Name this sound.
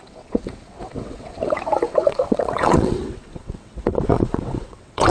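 water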